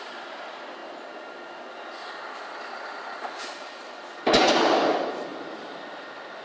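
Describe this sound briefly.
Scania R500 truck's V8 running as the truck rolls slowly up a ferry's vehicle ramp: a steady hum heard in the cab.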